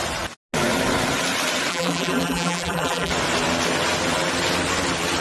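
Large six-rotor crop-spraying drone hovering and lifting off under load, its rotors making a steady multi-toned hum. The sound cuts out briefly under half a second in, and a few low thumps come near the end.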